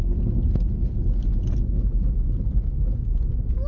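Steady low rumble of a car driving, road and wind noise heard from inside the cabin, with a few faint clicks about one and a half seconds in.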